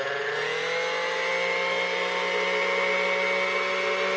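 Vintage electric stand mixer's motor running, a steady whine that rises in pitch over the first second as the motor comes up to speed, then holds.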